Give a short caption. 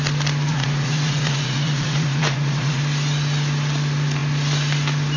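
Castillo fireworks tower burning: spark fountains and spinning wheels hissing and crackling, with many sharp snaps and pops, over a steady low hum.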